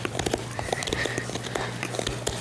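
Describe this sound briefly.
Hoof nippers crunching and snipping at a horse's overgrown hoof bars, a scattered string of small sharp cracks and clicks as chalky, crumbly horn is pulled loose.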